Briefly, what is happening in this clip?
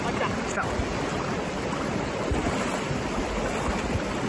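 Steady rush of a fast mountain stream running high and quick over a rocky bed.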